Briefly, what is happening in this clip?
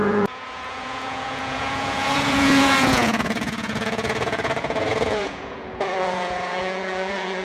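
Rally car engines revving and running hard in a string of spliced clips.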